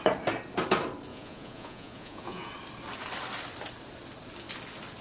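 Sausage patties sizzling steadily in a frying pan, with a couple of sharp clatters in the first second as dishes are handled.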